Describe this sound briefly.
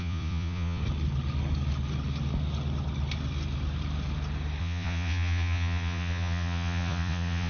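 Model locomotive running along garden railway track: a low steady mechanical hum with a few faint clicks.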